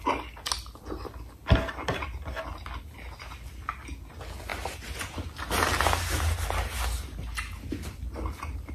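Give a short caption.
A man chewing close to the microphone, eating fried milkfish and rice by hand: crunching and wet mouth clicks.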